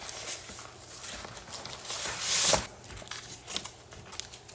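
A spiral-bound study book being picked up and handled: paper and cover rustling and brushing, with a few sharp clicks. The loudest part is a swelling rustle about two to three seconds in that ends in a click.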